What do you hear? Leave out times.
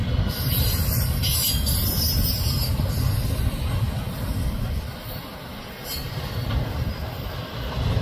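Double-stack intermodal well cars of a freight train rolling past: a steady low rumble of steel wheels on rail.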